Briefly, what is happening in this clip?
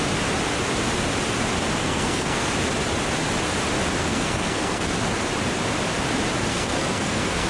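Waterfall with a drop of about 15 metres pouring into its plunge pool: a loud, steady rush of white water that never lets up.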